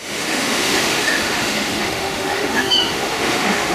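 Seaside harbour ambience: distant crowd chatter over the steady wash of the sea, with one short, high gull call about three seconds in.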